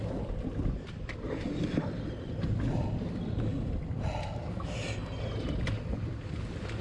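Steady low rumble of a boat at sea with wind buffeting the microphone, broken by a few short sharp clicks.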